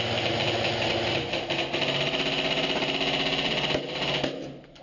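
A small electric motor whirs steadily with a fast buzz, then stops after two sharp clicks about four seconds in.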